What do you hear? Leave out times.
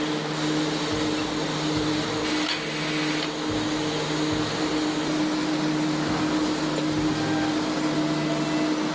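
Factory machinery running steadily with a constant electrical hum.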